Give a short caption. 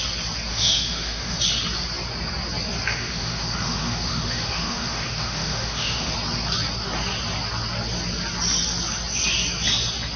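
Steady high-pitched drone of chorusing insects.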